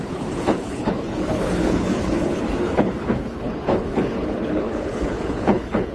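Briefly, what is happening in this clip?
Kintetsu Urban Liner limited express electric train pulling out of the station.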